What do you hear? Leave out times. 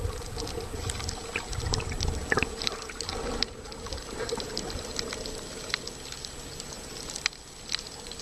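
Water noise picked up by a camera held underwater while snorkelling over a coral reef: a continuous rushing, sloshing sound of water moving over the camera, with scattered sharp clicks and crackles and a steady hum underneath.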